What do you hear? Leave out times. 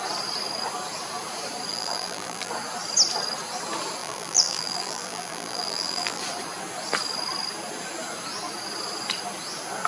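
Insects calling.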